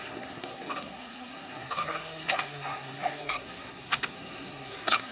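Cocker spaniel puppies at play, giving several short sharp yips over a steady low hum.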